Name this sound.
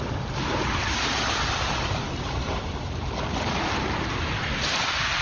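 waves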